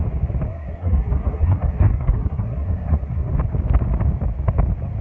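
Strong sea wind buffeting the microphone: a loud, low rumble that gusts up and down.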